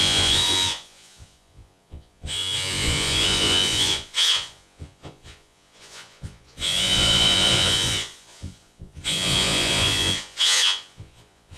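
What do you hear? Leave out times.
Power drill with a 1/2-inch bit boring holes through 1/2-inch drywall.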